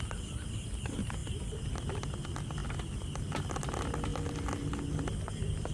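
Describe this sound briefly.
A white cane tapping sharply now and then.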